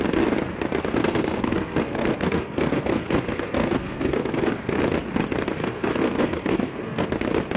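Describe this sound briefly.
Fireworks display in a dense, unbroken barrage: rapid bangs and crackling overlapping one another with no pause, recorded through a mobile phone's microphone.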